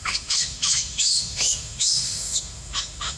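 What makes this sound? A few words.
bird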